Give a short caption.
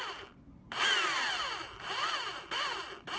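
Electric hand drill with a twist bit drilling through painted metal angle.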